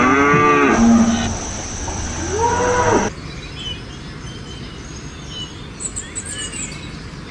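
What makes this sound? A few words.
cow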